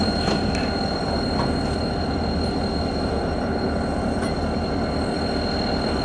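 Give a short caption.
Diesel locomotive engine of a GP40M-3 running steadily at low power, a constant rumble with a steady high whine above it.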